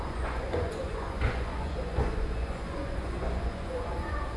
Xizhi, New Taipei City - Into the platform
Railway platforms, Train broadcasting, Sony PCM D50 + Soundman OKM II
台北市 (Taipei City), 中華民國, 29 June 2012, 19:15